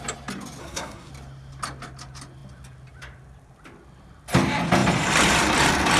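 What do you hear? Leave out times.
A tractor engine idling with light clicks.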